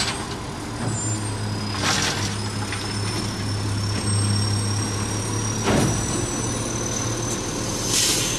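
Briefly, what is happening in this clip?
McNeilus natural-gas garbage truck running, with a steady high whine that slowly rises and falls over its engine rumble. Several loud bangs and clanks break in as recycling carts are handled and dumped into the hopper, along with a hiss of air brakes.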